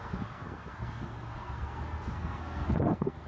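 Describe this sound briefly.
Wind rumbling on a handheld phone's microphone outdoors, over a low steady hum, with light knocks from the phone being handled.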